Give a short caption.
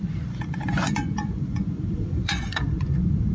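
Aluminium mess tin being set down on a camp gas burner and its aluminium windscreen: a few light metallic clinks and knocks.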